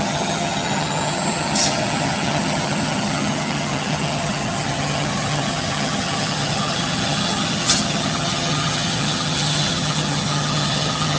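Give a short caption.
Amtrak Pacific Surfliner diesel locomotive running at the station.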